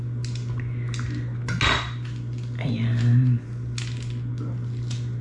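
Metal utensil clinking and scraping against a cooking pan during sautéing: several separate clinks, with one sharp knock about two seconds in, over a steady low hum.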